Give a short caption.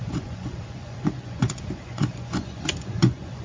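Fine-tip pen tapping and scratching in short sketching strokes on linen laid over the plastic top of an Artograph LightTracer light box.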